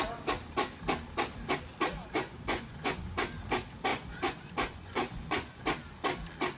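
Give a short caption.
Fowler steam ploughing engine working under load as it winches in its cable.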